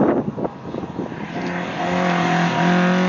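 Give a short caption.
Several rally cars driven hard through a bend one after another, their engines revving up and dropping back with each gear change.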